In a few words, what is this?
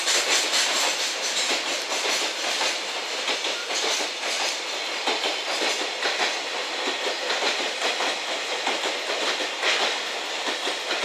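freight train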